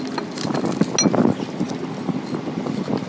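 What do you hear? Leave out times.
Brembo front brake caliper being worked off the rotor and handled: a run of light metal knocks and scrapes.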